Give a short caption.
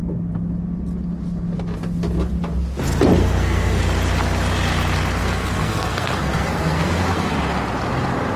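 Volkswagen Transporter van: a low steady engine hum with a few clicks.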